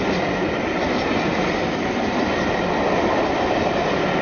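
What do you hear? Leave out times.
A1 class steam locomotive 'Tornado' with its train approaches and passes at speed.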